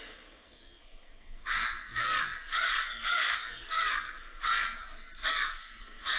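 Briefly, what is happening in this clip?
A crow cawing.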